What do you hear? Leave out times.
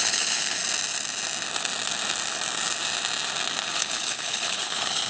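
Wire-feed welding arc running without a break on a steel shipping-container corner casting, giving a steady hiss.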